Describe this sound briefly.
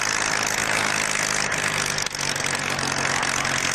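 Piston aero engine of a single-engine propeller fighter running at low power while the aircraft taxis: a steady, even engine note.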